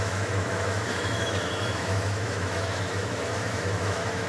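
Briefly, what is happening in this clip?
Motor and drive of a spinning chair-swing ride running steadily: a loud, even low hum with a mechanical rumble and faint steady tones.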